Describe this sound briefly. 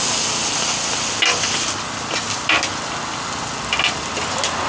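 Food sizzling on a flat-top griddle with a steady hiss, broken by irregular sharp clicks and knocks of metal cooking utensils.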